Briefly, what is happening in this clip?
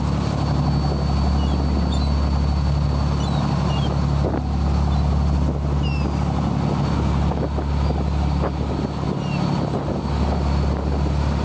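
Fishing boat's engine running steadily under way, a constant low drone over the rush of the wake and wind, with a few short, faint cries of seagulls flocking at the stern.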